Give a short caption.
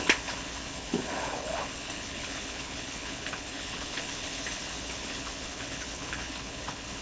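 Flounder fillets frying in a pan, a steady sizzle.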